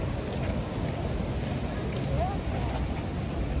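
Wind buffeting an outdoor phone microphone: a steady low rumble. A faint voice can be heard in the background about halfway through.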